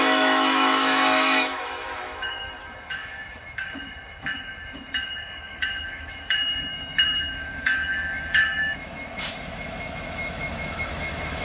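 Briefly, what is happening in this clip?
Norfolk Southern SD70ACC diesel locomotives working as a pusher sound one long horn blast.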